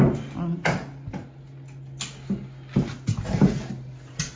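A mountain bike being manoeuvred and parked on a tiled landing: about ten separate knocks and rattles of the frame, wheels and parts bumping. A steady low hum runs underneath.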